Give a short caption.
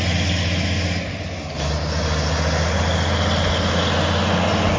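Heavy diesel engine of a snow-clearing earthmoving machine running steadily.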